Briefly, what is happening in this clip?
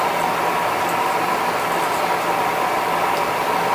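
Steady mechanical hum holding several even tones, with a few faint clicks from small handling.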